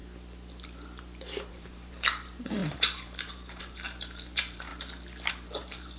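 Close-miked eating of king crab meat: wet mouth smacks and short clicks in a quick irregular string from about one and a half seconds in, with a brief low vocal 'mm' near the middle, over a steady low hum.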